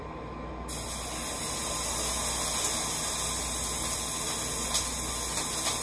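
Sandwich bread sizzling in a hot cast iron skillet: the hiss starts suddenly about a second in as the sandwich goes into the pan and keeps on steadily, with a few faint clicks from handling it in the pan.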